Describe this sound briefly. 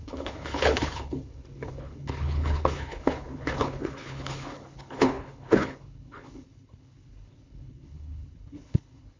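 Hands handling an LED bulb box and its packaging: irregular rustling, scraping and clicking, with a few low bumps against the table.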